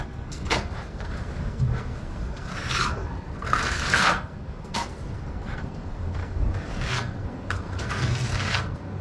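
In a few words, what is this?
trowel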